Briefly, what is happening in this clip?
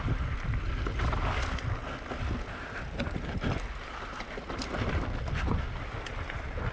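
Wind buffeting the helmet-camera microphone as an e-mountain bike descends a dirt trail, with tyre noise on the dirt and frequent clicks and knocks from the bike rattling over rocks and roots.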